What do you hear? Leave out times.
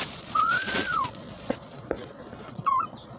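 Young kittens mewing: three thin, high mews.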